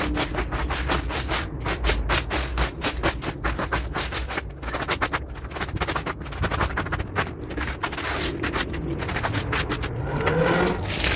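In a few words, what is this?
rug scrubbing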